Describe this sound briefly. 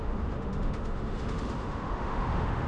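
Motor traffic passing close by on a busy road, with wind rumbling on the microphone.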